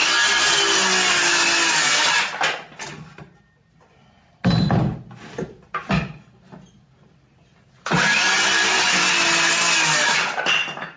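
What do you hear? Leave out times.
DeWalt cordless circular saw cutting through 2x4 lumber, trimming overhanging edges.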